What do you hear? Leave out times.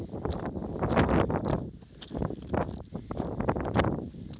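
Wind buffeting the microphone in strong, uneven gusts, with the footsteps of someone walking.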